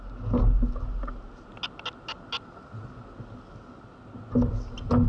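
Knocks and thumps on a plastic fishing kayak as the angler moves and handles his rod, about half a second in and again near the end, with a few light, sharp clicks in between.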